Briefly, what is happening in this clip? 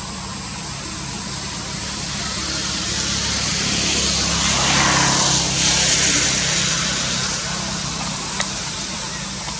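Steady low rumble of road traffic.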